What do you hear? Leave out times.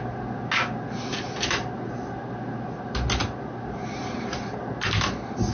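Keys on a Geekstar × Deck Hassium Pro 108 mechanical keyboard with clicky blue switches, pressed one at a time.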